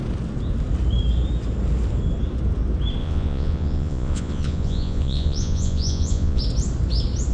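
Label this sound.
bird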